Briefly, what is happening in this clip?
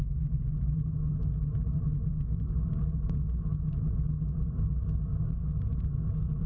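Steady, loud low rumble of wind buffeting a bike-mounted camera's microphone at about 40 km/h, mixed with tyre and road noise from a road bike on wet tarmac.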